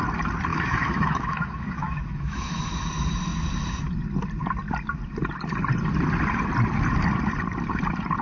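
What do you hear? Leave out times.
Scuba diver breathing through a regulator: a short hiss on each inhalation alternating with a longer rush of bubbles on each exhalation, in a slow cycle of about three breaths.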